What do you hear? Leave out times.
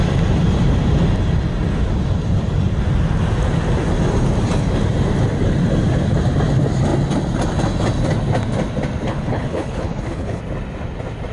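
Freight train of covered hopper cars rolling past: a steady deep rumble of steel wheels on rail with clicking over the rail joints.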